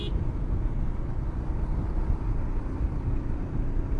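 Motorcycle on the move: a steady rush of wind and road noise with the engine's hum beneath. A brief high-pitched beep sounds right at the start.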